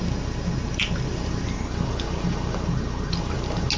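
Mouth sounds while chewing a Skittles candy: two short sharp clicks, about a second in and near the end, over a steady low hum.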